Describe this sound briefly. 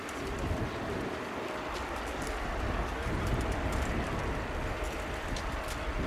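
Airbus A350's Rolls-Royce Trent XWB jet engines running on the runway, a steady distant noise with a faint whine.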